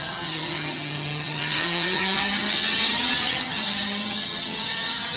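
Rally car engine revving hard as the car accelerates past, its pitch climbing over a few seconds, then dropping with a gear change about three and a half seconds in before it climbs again.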